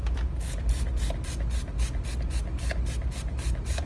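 Hand-pump spray-butter bottle spritzing onto slices of bread in quick repeated pumps, about five short hissing sprays a second, over a low steady hum.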